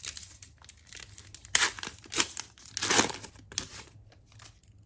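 Foil trading-card pack being torn open and crinkled in the hands: a series of sharp tearing and crackling strokes, loudest about two and three seconds in, that die away after about four seconds.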